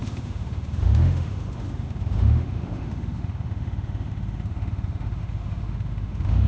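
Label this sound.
car engine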